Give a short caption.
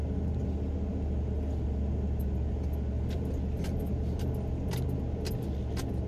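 A four-wheel drive's engine running steadily at low speed on a rough dirt climb, probably in low range, heard from inside the cab. A faint whine comes and goes over the engine.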